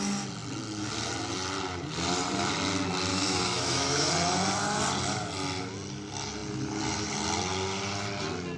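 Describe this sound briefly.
Several demolition-derby cars' engines revving and easing off as they race around the track, their pitches rising and falling over one another.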